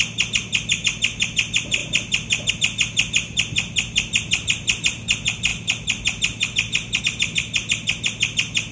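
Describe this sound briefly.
Guinea pig chirping, a rare guinea pig call.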